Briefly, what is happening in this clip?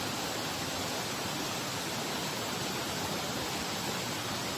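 Waterfall: a loud, steady rush of falling water with no breaks.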